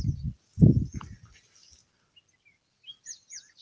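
A few short, high, falling bird chirps about three seconds in, faint against the quiet. Low rumbling noise fills the first second.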